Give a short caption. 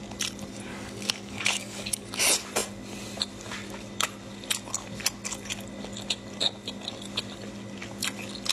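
Close-up mouth sounds of a person eating sauce-coated food: wet sucking, smacking and chewing clicks.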